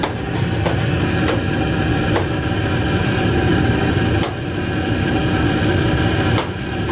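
Steady din of arcade game machines, with a few scattered knocks.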